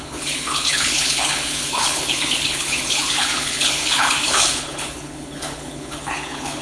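Kitchen tap running into a sink for about five seconds, then easing off, over a steady low hum.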